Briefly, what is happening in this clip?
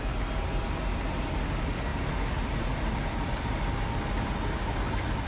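Heritage diesel locomotive engine running steadily.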